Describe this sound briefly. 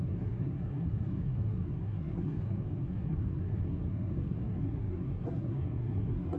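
Cummins ISL9 diesel engine of a NABI transit bus, heard from inside the bus while it drives.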